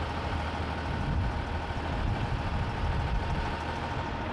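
Mercedes-Benz Unimog 1300 L fire engine's six-cylinder diesel engine running steadily as the truck drives by at low speed.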